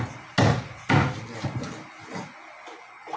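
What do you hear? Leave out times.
A large kitchen knife chopping raw chicken on a wooden chopping board.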